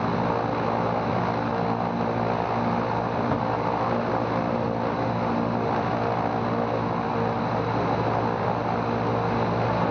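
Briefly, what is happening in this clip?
Il-14's right-hand Shvetsov ASh-82T twin-row radial engine running steadily on a ground run-up, propeller turning, during a check of the engine's mixture regulator.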